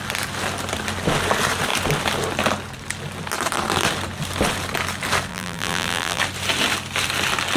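Bubble wrap crinkling and rustling as hands pull at and handle it, with irregular crackles, loudest about three to four seconds in.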